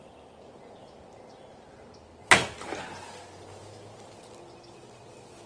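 One chop of a large handmade chopper knife through a plastic bottle standing on a wooden plank: a single sharp whack a little under two and a half seconds in, with a short fading tail.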